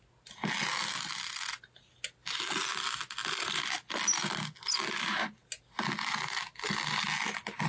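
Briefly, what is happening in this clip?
Kinetic sand being cut and crumbled with a fork.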